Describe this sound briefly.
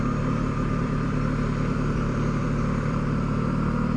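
2021 Kawasaki Brute Force 750 ATV's V-twin engine running under way at a steady pitch.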